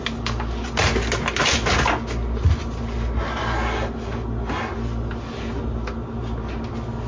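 Kitchen handling sounds: a plastic bag of shredded cheese crinkling, with a few sharp clicks, and a dull knock about two and a half seconds in as the glass baking dish is shifted on its wooden board. Soft rustling follows as shredded cheese is pulled from the bag and sprinkled.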